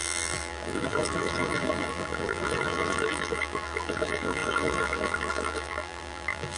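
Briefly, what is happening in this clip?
Scuba diver breathing underwater through a regulator.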